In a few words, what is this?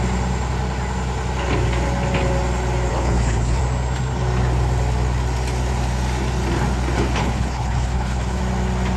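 excavator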